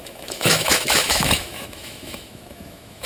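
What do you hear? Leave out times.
Airsoft gunfire: sharp snapping shots in short irregular clusters.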